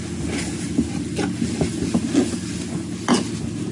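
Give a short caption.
Wooden spatula stirring and scraping a thick, crumbly mix of milk powder and shredded carrot in a nonstick frying pan, with frequent light taps of the spatula against the pan over a steady low hum.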